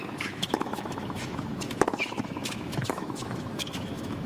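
Tennis ball hit back and forth in a rally: sharp pops of racket strings on the ball, the loudest at the start and about two seconds in, with fainter bounces and brief shoe squeaks on the hard court between.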